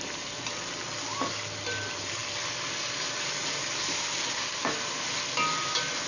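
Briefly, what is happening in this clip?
Minced mutton sizzling in hot ghee with sliced onions as it is added and stirred in a pan with a spatula.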